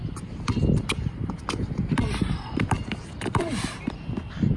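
Basketball bouncing hard on an outdoor hard court: uneven sharp bounces, the loudest four spread through the middle seconds.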